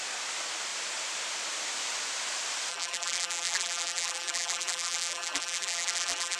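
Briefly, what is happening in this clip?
Small waterfall pouring down a rock face into a shallow pool.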